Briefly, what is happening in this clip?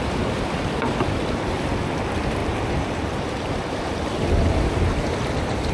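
River water rushing over rocks around a raft, with wind buffeting the microphone.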